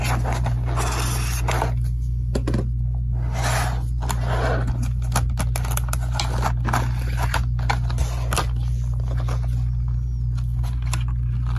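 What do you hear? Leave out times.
Utility knife slicing through a clear plastic blister pack, with irregular crackling, scraping and clicks of the stiff plastic being cut and handled. A steady low hum runs underneath.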